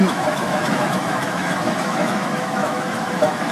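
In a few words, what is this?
vehicle engines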